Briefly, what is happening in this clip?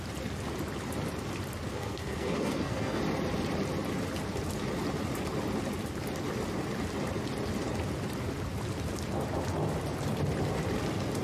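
Steady rain falling.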